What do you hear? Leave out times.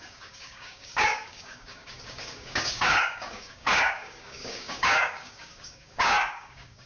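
A dog barking loudly.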